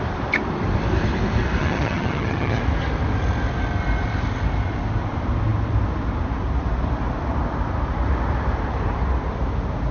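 Road traffic: a steady rumble of passing cars.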